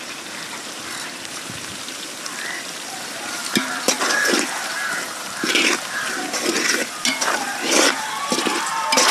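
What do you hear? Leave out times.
Chopped spring onions, onions and green chillies sizzling steadily in hot oil in a metal pot.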